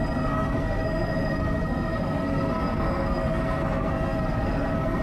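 Helicopter heard from inside the cabin in flight: a loud, steady engine-and-rotor drone with a whine of several steady pitches, some of them pulsing rapidly.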